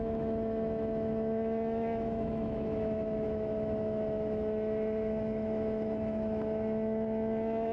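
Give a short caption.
Yamaha MT-09 inline three-cylinder engine through a Yoshimura R55 slip-on exhaust, heard on the move.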